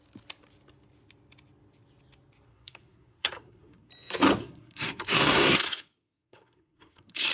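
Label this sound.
power drill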